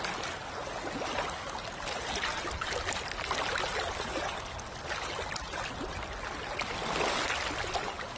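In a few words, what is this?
water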